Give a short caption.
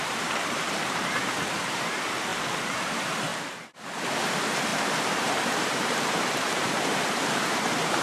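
Shallow rocky river rushing steadily over riffles.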